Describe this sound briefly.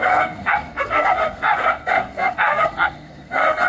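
Dogs barking at each other in a confrontation.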